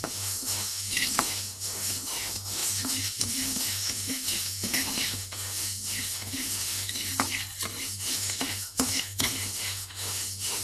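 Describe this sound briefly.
Wooden spatula stirring and scraping dry glutinous rice grains around a wok in a continuous, irregular run of short scratchy strokes. A low steady hum sits underneath. The rice is being dry-roasted for khao khua and is toasted dark gold, close to browning.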